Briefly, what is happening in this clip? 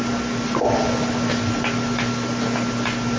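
A few faint, irregular ticks over a low, steady hum.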